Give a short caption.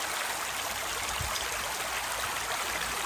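Shallow stream running over rocks, a steady rush of water.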